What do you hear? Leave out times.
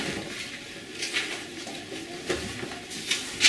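Students writing in notebooks: faint pen scratching and paper rustling, with scattered small taps and clicks against the desks.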